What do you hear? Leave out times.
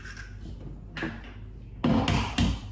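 Eggs being knocked against the rim of a mixing bowl to crack them: a few sharp taps.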